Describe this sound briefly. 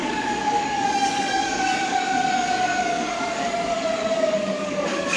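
CPTM electric multiple-unit train pulling into the platform and slowing, its wheels rumbling on the rails under an electric whine that slides slowly down in pitch as it brakes.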